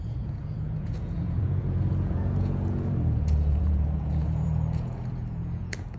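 Low engine hum of a passing motor vehicle, growing louder toward the middle and fading away near the end, with a few short clicks.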